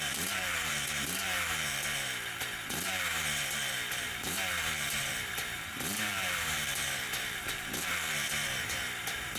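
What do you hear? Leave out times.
Kawasaki KX500 single-cylinder two-stroke dirt-bike engine with an FMF exhaust, freshly rebuilt.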